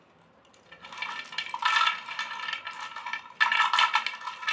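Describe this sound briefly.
White slate pencils stirred and tumbled by hand in a clay bowl, clattering and clinking bright against each other and the bowl in bursts.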